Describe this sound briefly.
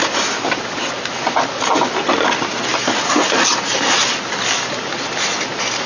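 Hands handling die-cut cardstock pieces and a glue bottle on a craft mat.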